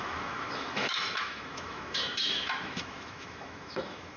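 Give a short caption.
Metal spanner clinking against the oil drain plug as the plug is snugged up on the oil pan: a series of irregular sharp metallic clicks and knocks, a few ringing briefly.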